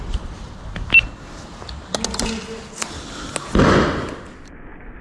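Two 12-bore shotgun shots: one right at the start and a louder one about three and a half seconds in, each a sharp bang that dies away within about half a second. A few light clicks come between them.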